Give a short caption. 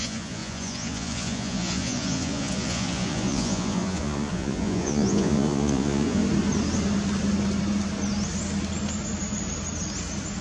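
Dry leaf litter rustling and crackling in quick, irregular snatches.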